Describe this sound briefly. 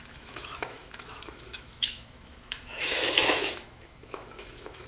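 Close-up eating sounds of Japagetti black-bean-sauce instant noodles: noodles slurped off chopsticks in several loud slurps, with chewing in between.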